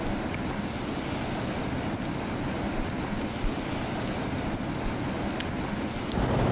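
Steady wind and ocean surf noise, with wind buffeting the microphone. It grows louder about six seconds in.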